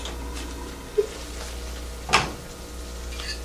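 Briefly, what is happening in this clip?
Clatter of cookware: the glass lid of a wok is lifted off and set down on the stove, with a few sharp clinks of glass, metal and utensils.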